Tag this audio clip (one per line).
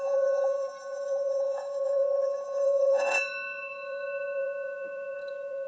Buddhist
bell
bowl
Singing-bowl
Singing
Meditation